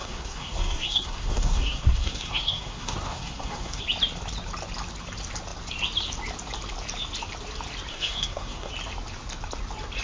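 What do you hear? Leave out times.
Bulbuls calling around a bush pond.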